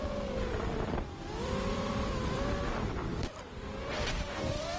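The brushless motors and 5-inch propellers of a 4S 250-size FPV racing quadcopter whine in flight, the pitch gliding up and down with throttle, over a rush of wind. The whine dips sharply about a second in. A short sharp click comes about three and a half seconds in, with a brief drop in level.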